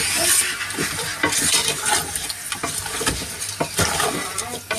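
Spoon stirring raw meat and gizzards in a hot metal pot: irregular scrapes and knocks against the pot over a steady sizzle of the meat cooking in its own juices.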